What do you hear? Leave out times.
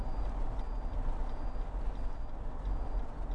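Steady road and engine rumble inside a motorhome cab driving at speed on a dual carriageway.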